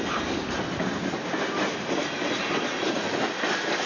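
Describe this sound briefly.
Freight cars, tank cars and open hoppers, rolling past close by: a loud, steady clatter of steel wheels on rail.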